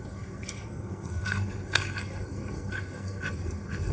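Block of paneer rubbed on a flat stainless-steel hand grater: a series of faint, uneven scraping strokes, with one sharper click a little over one and a half seconds in.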